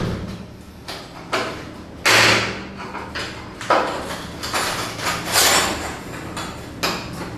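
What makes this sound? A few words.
door lock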